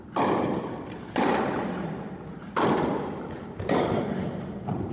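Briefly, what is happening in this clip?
Tennis rally.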